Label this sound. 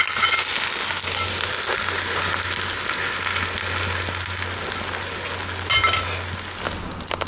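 frying pan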